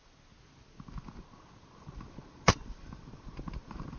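Footsteps crunching through dry leaf litter on a dirt trail, starting about a second in and going on unevenly, with one sharp crack about two and a half seconds in.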